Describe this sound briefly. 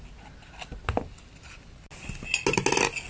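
Light clicks and knocks of bell peppers and a knife handled on a plastic tray.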